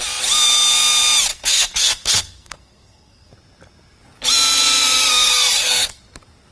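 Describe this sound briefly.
Cordless drill/driver driving two small screws into a lighthead housing.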